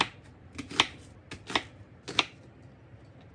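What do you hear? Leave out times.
Kitchen food-prep sounds.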